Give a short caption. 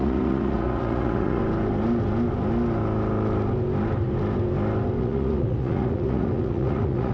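Race jet boat engine running hard at speed, its pitch rising and falling as the revs change.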